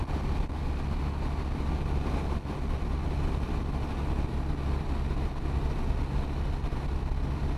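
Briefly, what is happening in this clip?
BMW R1200RT's boxer-twin engine running steadily at a cruising road speed of about 68, mixed with wind and road noise. The sound holds constant, with no change of throttle.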